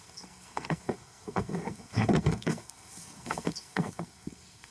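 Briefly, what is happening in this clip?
Irregular clusters of knocks and thumps.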